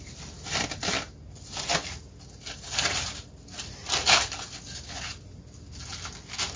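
Plastic wrap crinkling in soft, irregular crackles as it is stretched over a bowl of sourdough starter to cover it.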